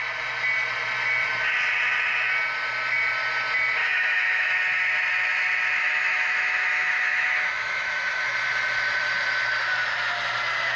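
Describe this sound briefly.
Sound decoders in HO scale Norfolk Southern diesel locomotives playing diesel engine sound through their small speakers.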